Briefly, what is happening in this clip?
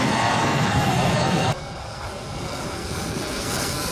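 Fighter jet engine noise in two edited takes.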